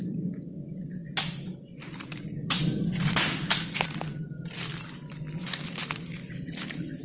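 Footsteps crunching through dry leaf litter, uneven steps coming about once every half-second to second.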